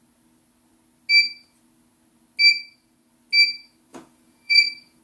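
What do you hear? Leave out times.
Control panel of a CNY E900 computerized embroidery machine giving short, identical beeps as its buttons are pressed, seven in all at uneven intervals.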